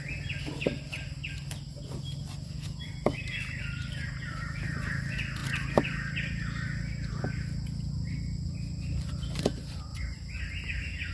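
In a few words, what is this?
birds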